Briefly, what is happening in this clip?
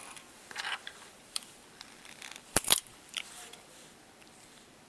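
Plastic snap cubes clicking and knocking against each other and the tabletop as a cube built from them is handled: a few short clicks.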